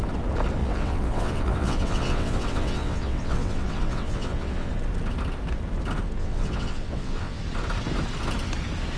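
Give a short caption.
Toyota Veloz driving over a rough dirt track, heard from its roof: a steady low rumble of tyres on dirt and wind buffeting the microphone, with scattered knocks and clicks of stones and bumps.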